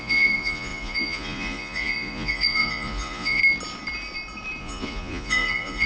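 Cowbells on grazing cattle clanking irregularly, several bells ringing at different pitches at once. The ringing drops out near the end.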